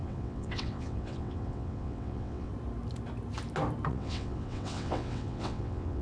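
A ladle dipping into a pot of pozole broth and pouring it into a bowl: soft liquid splashes and a few light knocks, the clearest about three and a half seconds in.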